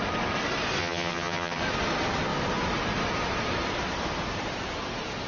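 Dense, steady noise like TV static, with a few faint held tones in it, slowly fading.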